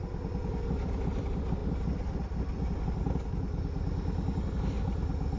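2012 Yamaha Road Star Silverado's 1700 cc V-twin running steadily under way, a deep, even pulsing exhaust.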